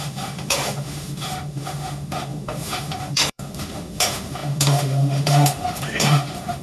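Two wooden spatulas scraping and tossing dried small anchovies around a dry nonstick frying pan, the fish rustling and clicking against the pan in irregular strokes. They are being dry-toasted without oil over high heat to drive off moisture and the fishy smell. A steady low hum runs underneath.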